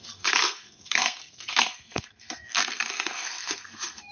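Cardboard packing box being cut and pulled open by hand: a run of irregular scraping and ripping noises, with a sharp click about two seconds in.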